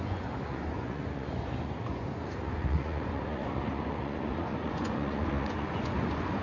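Street ambience heard from a moving bicycle: a steady rush of traffic and riding noise with gusty low rumble. A short low bump comes near the end.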